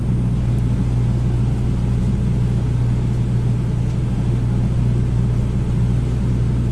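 A steady low hum throughout, with a few faint scratches of a felt-tip marker writing on paper.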